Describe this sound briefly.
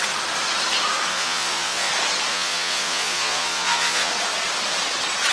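Steady rushing noise like running water.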